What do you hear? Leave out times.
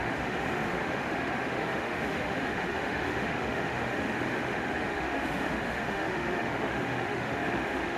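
Diesel railcar idling while stopped, a steady running hum with a faint whine.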